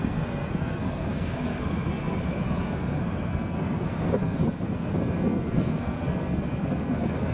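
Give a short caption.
Union Pacific diesel freight locomotive's air horn sounding three blasts: a long one, a short one.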